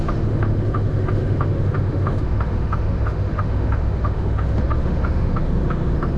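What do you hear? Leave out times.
Inside the cab of a Scania R450 lorry: its 13-litre straight-six diesel and the road make a steady low rumble.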